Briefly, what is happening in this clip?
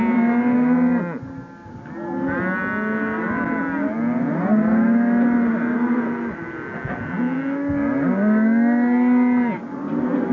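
A herd of cattle mooing, many long overlapping moos following one another without a break.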